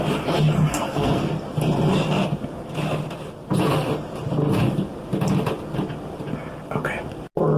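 A person whispering faintly in short, broken bursts.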